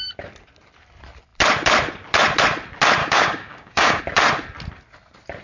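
A shot timer gives a short start beep, and about a second and a half later a handgun fires eight shots in quick pairs over about three seconds.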